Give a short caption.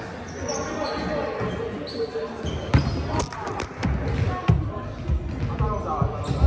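Volleyball rally in a large, echoing gym: a ball is hit and thuds on the floor again and again, with sharp knocks scattered through the sound.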